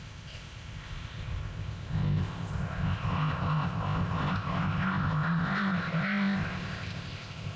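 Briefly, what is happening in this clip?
Snowmobile engine being ridden hard.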